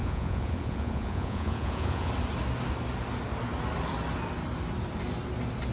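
Steady low rumble of outdoor ambient noise, with a short faint high-pitched tone about three and a half seconds in.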